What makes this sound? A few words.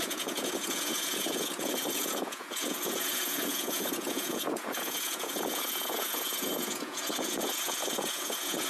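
pole lathe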